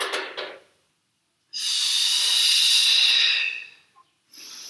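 A person breathing audibly through a Pilates rotation: two short breaths about a quarter second in, then a long, loud exhale lasting about two seconds, then a quieter inhale starting near the end. The breathing is paced to the movement, out as she turns back to centre and in as she opens to the other side.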